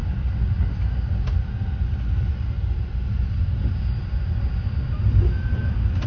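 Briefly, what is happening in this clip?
Steady low rumble of the Sunrise Seto sleeper train, a 285 series electric train, running on the rails, heard from inside a sleeping compartment.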